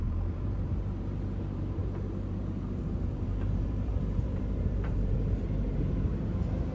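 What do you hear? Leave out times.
Heavy diesel engine running with a steady low hum.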